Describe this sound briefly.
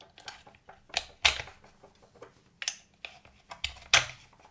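.308 Winchester cartridges being pushed one at a time into a polymer rifle box magazine: clicks and small scrapes of brass against the magazine.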